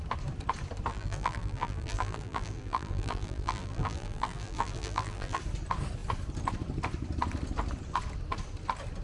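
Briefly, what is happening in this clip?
A carriage horse's hooves clip-clopping on a paved path in a steady, even rhythm.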